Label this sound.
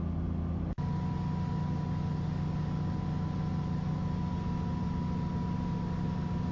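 motorboat engine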